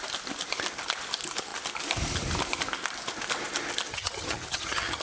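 A can of two-component (2K) expanding foam being shaken hard by hand, making a fast clattering rattle of clicks, with a dull low thump a little over one and a half seconds in and another near the end. The shaking mixes the activated foam before it is sprayed.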